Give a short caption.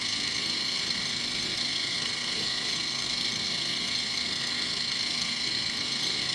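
Miele WMV960 front-loading washing machine during its spin, making a loud, steady high-pitched noise that the owner takes for a spin and vibration fault.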